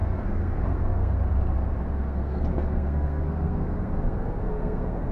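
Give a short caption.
Inside the cab of a Scania K124 360 bus: its 12-litre straight-six diesel running under way at highway speed, a steady low engine drone with tyre and road noise.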